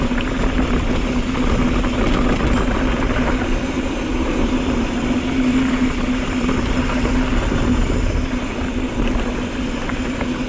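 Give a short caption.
Mountain bike rolling fast down a dirt fire road: a steady hum from the tires with a rumble of wind on the microphone and constant rattling over the rough surface.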